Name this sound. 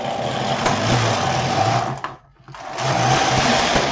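knitting machine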